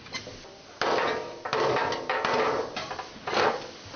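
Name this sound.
gas torch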